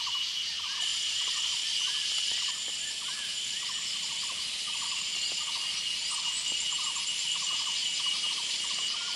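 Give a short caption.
Forest insects, such as crickets or cicadas, shrilling steadily at a high pitch.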